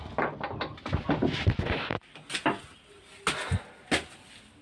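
Knocks and clatter of someone walking into a house with a handheld phone: a quick run of them over the first two seconds, then a few sharper single knocks.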